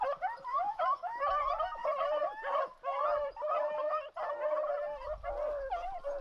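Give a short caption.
A pack of beagles baying on a rabbit's track, many voices overlapping without a break.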